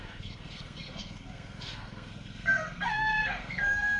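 A rooster crowing once, starting a little past the middle: a short note, then longer held notes, the last drawn out.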